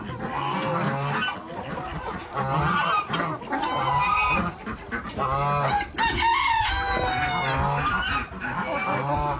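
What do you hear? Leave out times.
Domestic geese honking among a mixed flock of farm fowl calling during feeding.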